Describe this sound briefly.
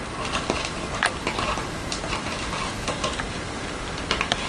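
An empty plastic water bottle is being pecked, bitten and shoved about by a blue-fronted Amazon parrot, giving clicks of beak on plastic and crinkling of the bottle.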